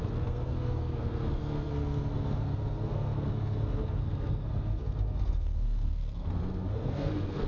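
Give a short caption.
Porsche 997 Turbo's twin-turbo flat-six heard from inside the cabin at track speed, its note climbing and falling repeatedly as the car accelerates, lifts off and shifts through the gears.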